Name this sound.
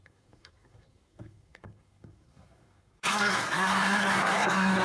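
immersion blender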